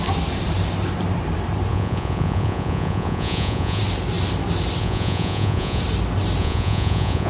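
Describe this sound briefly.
Stopped Hankyu train standing at a platform with its doors open.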